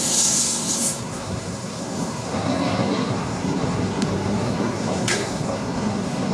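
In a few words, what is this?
machine hum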